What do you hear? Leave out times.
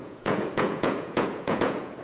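Aerial fireworks bursting.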